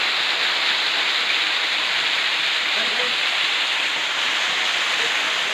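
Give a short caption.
Waterfall's falling water making a steady, even rush.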